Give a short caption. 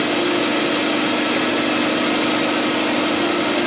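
Vutek UV-curable wide-format printer running while it prints onto rigid MDO sheets: a steady machine drone with a low hum, even in level throughout.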